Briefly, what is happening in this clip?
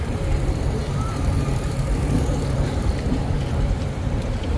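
City street traffic: a steady low hum of car engines, with a few faint clicks.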